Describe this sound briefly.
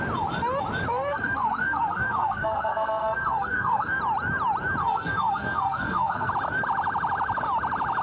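Emergency siren in a fast yelp.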